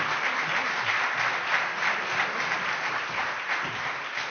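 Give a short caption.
Audience applauding.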